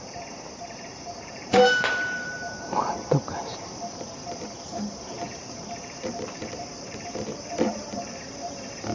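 A single air-rifle shot at a perched green pigeon about one and a half seconds in: a sharp crack with a brief metallic ring, followed by a few softer rustles and knocks in the branches. Steady insect chirring runs underneath.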